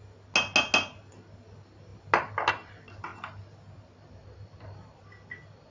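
A spoon tapping against a stainless steel mixing bowl while wheat starch is spooned in, making ringing metallic clinks. There are three quick taps just under a second in, then two or three more a little after two seconds, and a few fainter knocks after that.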